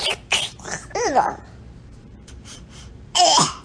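A few short puffs of breath, a brief falling vocal sound, then one loud sneeze about three and a half seconds in.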